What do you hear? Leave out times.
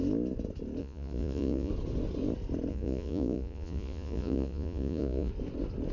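Dirt bike engine, a Beta Xtrainer 300 two-stroke, picked up on the rider's helmet camera.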